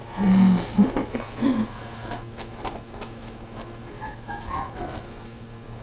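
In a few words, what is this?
puppy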